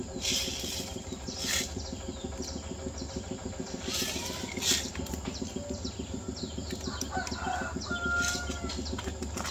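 Slow-release fertilizer granules rattling in a plastic jar as it is opened and tipped out by hand, in a few short bursts. A bird calls briefly a few times near the end, over a steady low hum.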